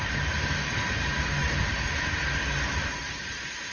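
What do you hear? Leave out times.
Loaded open-top gravel cars of a freight train rolling past: a steady low rumble of steel wheels on rail.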